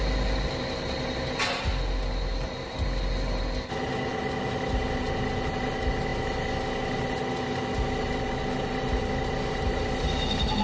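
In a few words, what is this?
lathe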